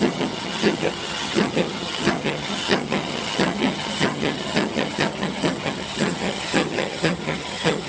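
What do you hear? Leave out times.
Steam locomotive chuffing under steam, with a steady hiss of steam.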